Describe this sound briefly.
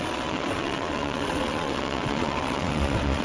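New Holland 5620 common-rail diesel tractor engine running under load while pulling a tine cultivator through the soil.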